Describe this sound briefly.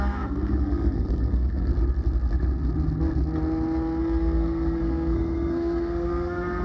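Race car engine heard loud from inside the cockpit at racing speed, its pitch climbing and falling several times as it accelerates and backs off around the oval, with a few short dips where the throttle is lifted.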